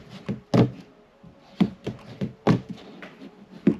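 Joycult wooden fingerboard with metal trucks being flipped and landed on a tabletop mat: a quick series of sharp clacks and taps, about ten in all, four of them louder.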